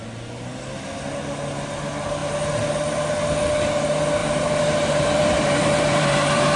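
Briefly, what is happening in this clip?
Mitsubishi L300 pickup's engine pulling up a steep hill at steady revs, growing steadily louder as it climbs toward the listener.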